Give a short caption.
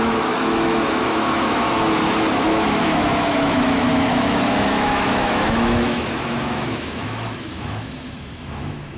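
Turbocharged diesel engine of a John Deere pulling tractor revving while hooked to the sled.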